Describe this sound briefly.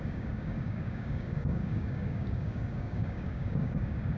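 Distant fireworks.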